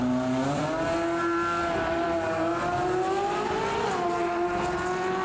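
American V8 fitted with 180-degree headers, run at full throttle down a drag strip; the exhaust note climbs in pitch and drops once, sharply, about three and a half seconds in at an upshift.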